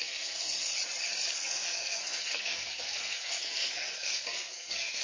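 Chopped tomatoes and small onions sizzling and crackling in hot oil in a pressure cooker, stirred with a wooden spatula, as the tomatoes are sautéed to soften.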